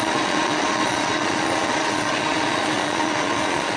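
Steady drone of fire-brigade machinery running at a fire scene, a hum with a few held tones.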